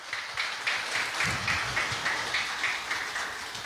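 Audience applauding, building up in the first second and slowly tapering off toward the end.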